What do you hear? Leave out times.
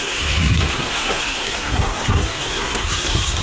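Bicycle riding through wet ground and puddles: a steady hiss of tyres and water spray, with irregular gusts of wind buffeting the microphone.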